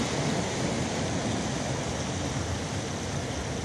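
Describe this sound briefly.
Sea surf washing onto a rocky shore.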